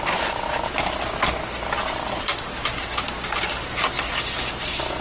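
Stiff cardstock panels being handled and laid down on a craft mat: light paper rustling with a few sharp taps and clicks, the loudest about one and a half seconds in.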